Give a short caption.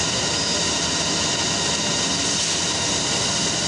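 Steady drone of running textile mill machinery: a constant noisy rush with several fixed whining tones over it.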